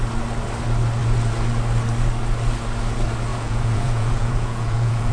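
Yamaha outboard motor running steadily at cruising speed, a constant low drone, under the rush of wind and water as the boat moves.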